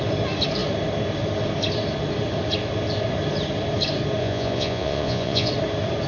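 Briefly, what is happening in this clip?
Outdoor ambience: a steady low rumble of distant traffic.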